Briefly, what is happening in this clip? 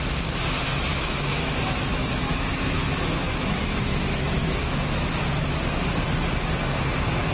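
Diesel double-decker bus idling close by, a loud, steady engine noise with a low hum and no change in pitch.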